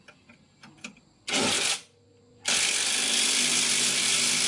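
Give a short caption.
Bauher cordless impact wrench running on a bolt under the car.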